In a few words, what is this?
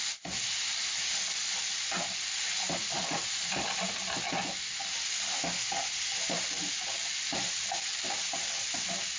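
stir-frying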